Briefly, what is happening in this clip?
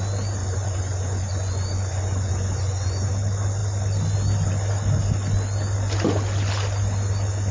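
Insects chirping.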